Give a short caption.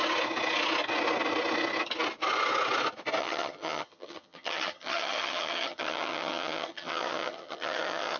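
Hand file rasping back and forth on the rough cut edge of a hole in a thin metal panel, deburring it. The strokes run almost without a break.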